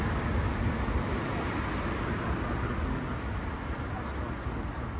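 Steady road traffic noise with a low rumble, from cars passing and a double-decker bus standing at the stop with its engine running.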